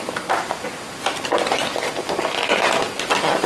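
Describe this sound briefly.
Glossy paper instruction booklet being handled and its pages turned: dry rustles and flaps in short clusters, with a few light taps.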